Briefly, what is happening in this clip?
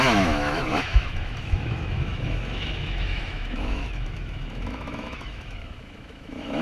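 Suzuki RM125 125cc single-cylinder two-stroke motocross engine under way, revving up and dropping off repeatedly as the rider works the throttle through the gears.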